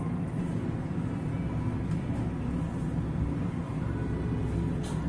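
Steady low background rumble, over which a plastic spatula stirs and scrapes a dry flour mixture in a stainless steel bowl, with a few light taps about five seconds in.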